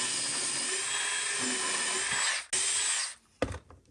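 Cordless DeWalt Atomic drill running steadily as its stepped bit bores a pocket hole through a pocket-hole jig into a wooden 2x2; it pauses for an instant, runs on briefly and stops about three seconds in. A few light knocks follow.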